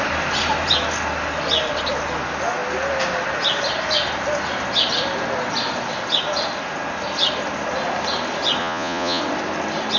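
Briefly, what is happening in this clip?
House sparrows chirping.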